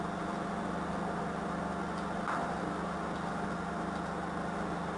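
A single sharp knock about two seconds in: a cast gypsum tile knocking against a hard floor as it is worked out of its silicone mould. Under it runs a steady low hum.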